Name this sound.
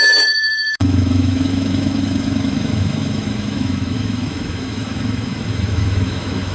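motorbike traffic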